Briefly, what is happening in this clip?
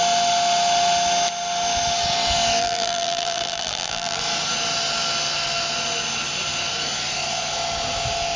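Blade 250 CFX electric model helicopter running, its motor and rotors giving a steady high whine throughout.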